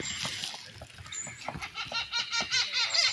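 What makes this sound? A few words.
woodpecker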